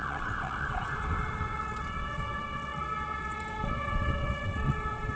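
Fire engine siren on a responding fire truck: a fast yelping wail that, about half a second in, switches to steady tones stepping between two pitches, over a low rumble of engine and traffic.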